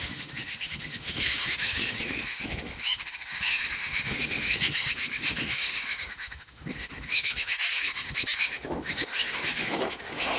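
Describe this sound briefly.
Continuous, overlapping animal calls with a few brief lulls.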